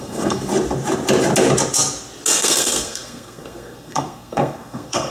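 A screwdriver backing screws out of the sheet-metal underside panel of an over-the-range microwave. Scattered sharp metallic clicks and clinks, with a quick rattle of clicks about two and a half seconds in.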